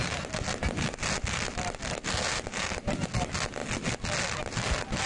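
Aerial fireworks bursting: a dense, continuous crackle of many small pops from crackling stars, with a few heavier low booms mixed in.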